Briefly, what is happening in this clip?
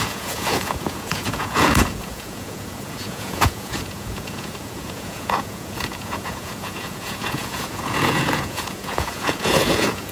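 Soft rustling of quilted cotton fabric being handled, with the faint rasp of basting threads pulled out through the cloth.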